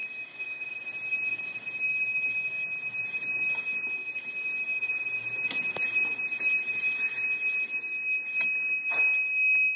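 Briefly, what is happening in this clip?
Golf cart's reverse warning buzzer sounding as one steady, unbroken high-pitched tone while the electric cart backs into its parking bay, over a low rolling noise with a few faint knocks.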